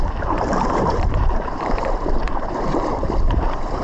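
Water sloshing and splashing continuously, irregular and without a steady rhythm.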